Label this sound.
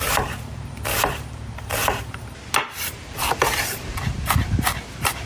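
knife chopping, griddle sizzle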